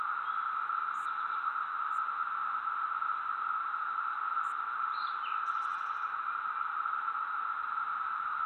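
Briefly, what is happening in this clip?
Steady, unbroken drone of a cicada chorus in summer woodland, even in pitch and level throughout.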